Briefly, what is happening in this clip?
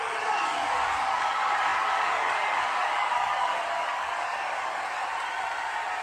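Large concert crowd giving a standing ovation, applauding and cheering.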